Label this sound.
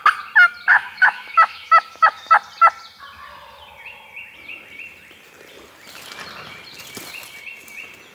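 turkey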